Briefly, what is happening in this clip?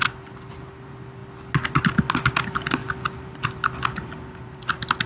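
Typing on a computer keyboard.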